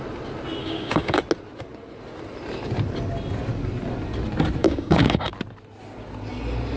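Plastic clicks and knocks from a Honda Fit's lower dash guard being pulled free and handled, in two short clusters, about half a second in and about four and a half seconds in.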